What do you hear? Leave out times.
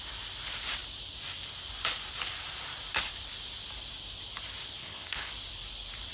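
Long-handled cane cutter swung through tall grass and weeds.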